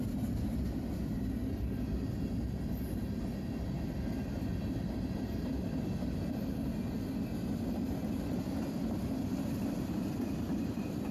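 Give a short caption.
CSX mixed freight train's cars rolling past at close range: a steady, loud rumble of steel wheels on the rails.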